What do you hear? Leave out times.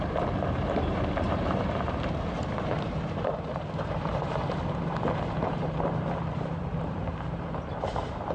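Ford F350 Super Duty's 6.2-litre gas V8 running, its pitch rising and falling a few times.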